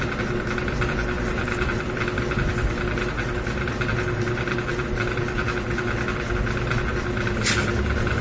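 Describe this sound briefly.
Steady room hum with a constant low tone, broken by a few faint clicks.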